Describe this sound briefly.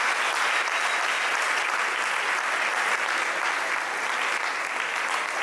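Audience applauding steadily, a dense even clapping that carries on throughout.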